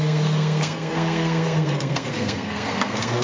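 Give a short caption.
Rear-loading garbage truck.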